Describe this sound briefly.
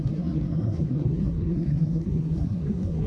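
Airbus A320's jet engines at taxi idle, heard inside the cabin as a steady low drone with a constant hum.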